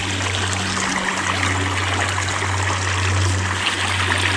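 Small mountain stream running and trickling over a shallow bed, a steady rush of water with a low rumble underneath.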